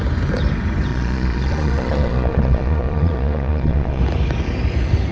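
Steady low rumble of a moving vehicle, road and engine noise, with a few faint ticks.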